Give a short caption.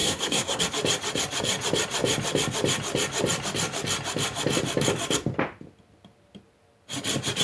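Folding pruning saw cutting across a thin wooden branch with quick back-and-forth strokes, slicing off a disc.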